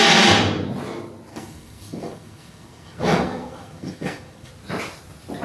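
Kitchen handling sounds as a freshly baked cake in a metal tube pan is taken out of the oven: one loud burst of noise near the start that fades over about a second, then a few faint knocks and rustles.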